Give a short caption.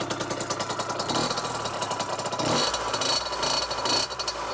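Derbi two-stroke moped engine, fitted with a Hebo high-mounted exhaust, a homemade airbox and a 14 mm carburettor, idling and revved in short throttle blips several times.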